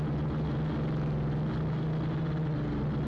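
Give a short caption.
DJI F450 quadcopter's four brushless motors and propellers buzzing loud and close, heard from a camera mounted on the frame.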